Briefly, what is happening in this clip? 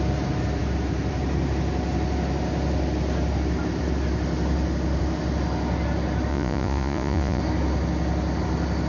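A boat's engine running with a steady low drone, heard on board, with the wash of its wake churning behind.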